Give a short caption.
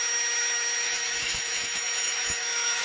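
Electric angle grinder with a diamond blade cutting porcelain tile.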